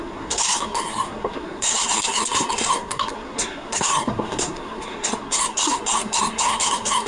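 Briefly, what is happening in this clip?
Dog chewing a squeaky chew toy, squeaking it over and over in quick runs with short pauses.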